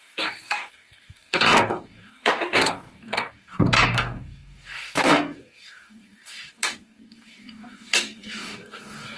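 Handling noise from a handheld phone being moved about: about nine irregular knocks and bumps with rubbing, the loudest about halfway through with a low thud, then a faint steady low hum in the last few seconds.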